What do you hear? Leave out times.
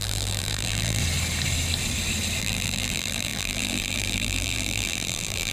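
Water running from an outdoor tap into a plastic car coolant reservoir tank, rinsing it out.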